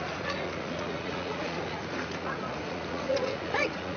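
Indistinct chatter of shoppers over a steady low hum, with a few faint clicks of clothes hangers as garments are pushed along a rack. A woman's voice speaks near the end.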